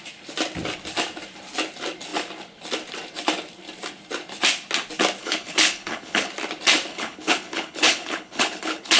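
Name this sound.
clicking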